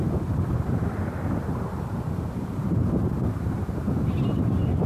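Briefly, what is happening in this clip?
Wind rumbling on an outdoor microphone: an uneven low noise.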